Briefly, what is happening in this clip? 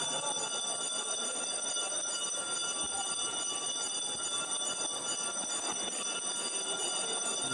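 Bells ringing on without a break, heard as a set of steady high tones that do not fade, over a faint murmur of the crowd in the echoing church.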